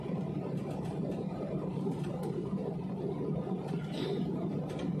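Jet airliner's engines and cabin ventilation running steadily as it taxis, heard from inside the passenger cabin: an even low rumble with a few faint ticks.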